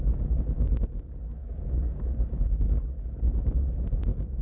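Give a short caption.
Wind buffeting a handlebar-mounted camera's microphone as a road bike rides along, mixed with tyre and road rumble.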